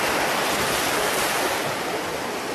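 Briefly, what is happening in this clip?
Small sea waves breaking and washing up on a sandy shore.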